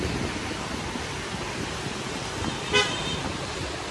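Street ambience with a steady low rumble of road traffic, and one short vehicle-horn toot about three seconds in.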